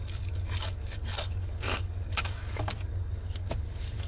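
Someone biting into a hand-breaded fried chicken tender and chewing it close to the microphone: irregular soft crunches and mouth clicks, the loudest around the middle, over a steady low hum.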